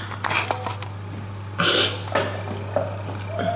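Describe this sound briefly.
A girl crying, with short sniffles and sobs.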